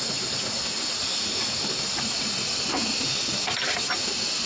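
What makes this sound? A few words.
insects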